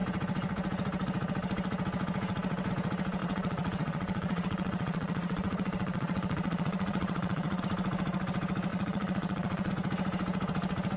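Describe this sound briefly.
Engine of a motorized outrigger fishing boat (bangka) running steadily at an even speed, an unchanging low drone.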